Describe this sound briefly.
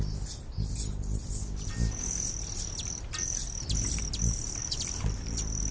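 Nature ambience.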